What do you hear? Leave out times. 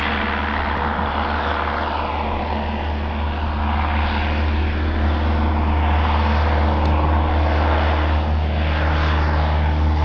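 Cessna 172R Skyhawk's four-cylinder Lycoming engine and propeller at take-off power, a loud steady drone as the plane runs down the runway and lifts off.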